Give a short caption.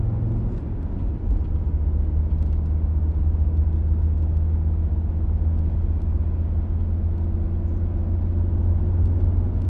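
A road vehicle's engine running steadily with a deep drone.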